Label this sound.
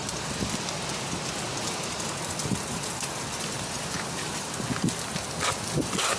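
wind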